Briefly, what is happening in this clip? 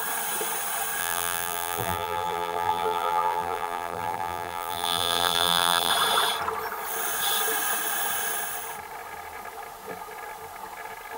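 Scuba diver breathing through a regulator underwater.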